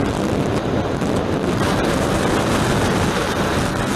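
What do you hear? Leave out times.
Small RC plane's motor and propeller heard from the onboard camera under heavy wind rush on the microphone.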